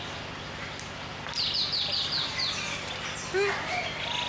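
A bird gives a quick run of five short, high, falling chirps, then a brief louder call about three and a half seconds in, over steady faint outdoor background noise.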